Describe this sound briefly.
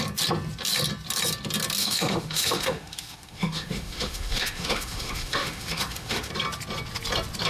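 Ratchet wrench clicking in short irregular runs, backing out the rear brake caliper bracket's 13 mm bolts.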